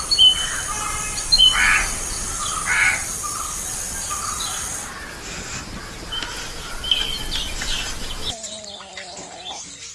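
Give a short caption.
Birds chirping and crows cawing over a steady high-pitched drone.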